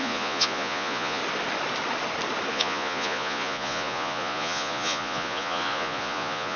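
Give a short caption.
Steady rushing of flowing stream water.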